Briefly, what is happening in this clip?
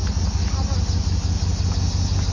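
Pickup truck engine running at a low, steady hum, with a steady hiss over it, heard from inside the cab.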